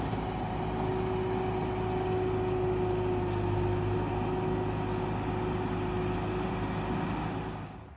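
New Holland narrow vineyard tractor's diesel engine running at a steady, unchanging pitch as the tractor rolls off a trailer ramp onto gravel. The engine sound drops away near the end.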